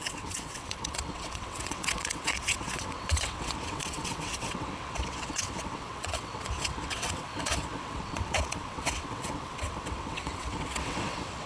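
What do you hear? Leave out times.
Knife blade scraping a piece of birch bark on a wooden stick, an irregular run of quick dry scratches that raises fine fluffy tinder, with a couple of brief pauses.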